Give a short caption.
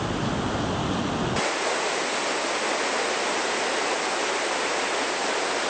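Rushing floodwater of a rain-swollen creek pouring over limestone falls and rapids, a loud, steady rush of water.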